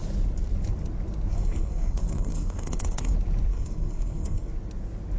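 Steady low road and wind rumble heard from inside a moving vehicle, with scattered sharp clicks and taps, a few of them together about two and a half seconds in.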